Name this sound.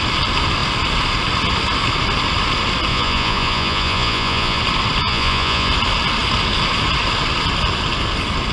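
applause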